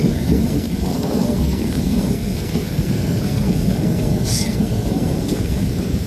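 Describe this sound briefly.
Rainstorm: steady rain with a deep rumble that swells and fades, heavy in the low end.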